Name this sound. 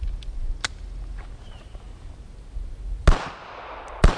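pistol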